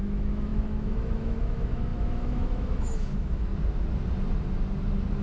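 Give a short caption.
VW Polo G40 with a swapped-in 16-valve turbocharged engine pulling hard at full throttle, heard from inside the cabin.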